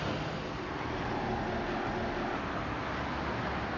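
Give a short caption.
Street traffic dominated by London double-decker buses, with low engine hum rising and falling as buses and cars pull away and pass.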